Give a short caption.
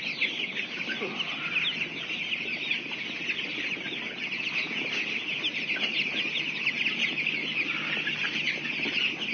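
A large flock of 16-day-old broiler chickens calling constantly: a dense mass of overlapping high-pitched peeps that never lets up.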